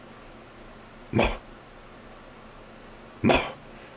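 A man imitating a dog's 'muffle puff', the soft, muffled half-bark a dog gives at the fence line to stir up the other dogs. It is voiced as two short 'muh' sounds about two seconds apart.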